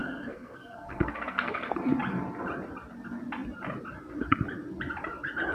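A flock of caged budgerigars chattering and chirping softly, with a few short sharp clicks, one standing out a little past the middle.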